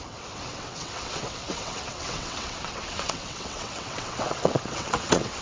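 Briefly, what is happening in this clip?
Footsteps through dry fallen leaves as dead branches are carried and dragged over the leaf litter, with wind buffeting the microphone.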